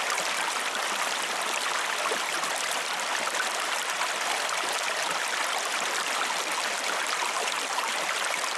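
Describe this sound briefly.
Shallow river water rushing and splashing steadily over a low rock ledge: an even, mostly high-pitched rush with little deep rumble.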